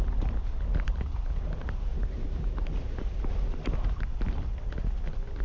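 A vehicle driving over a rough, rocky unpaved road: a loud low rumble with frequent short knocks and rattles as it jolts over stones.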